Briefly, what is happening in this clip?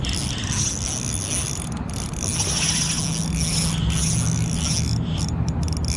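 Spinning fishing reel working against a hooked fish: a quiet, steady mechanical whirr from the reel.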